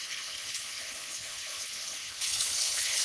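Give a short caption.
Cornflour-coated paneer cubes frying in hot oil in a kadhai.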